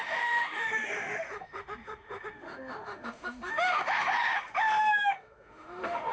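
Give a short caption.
Gamefowl roosters crowing one after another.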